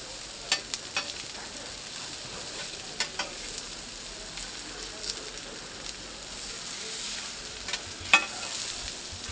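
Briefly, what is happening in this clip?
Split whole fish frying in oil on a flat steel griddle, with a steady sizzle. Metal spatulas scrape and tap against the griddle plate in sharp clicks.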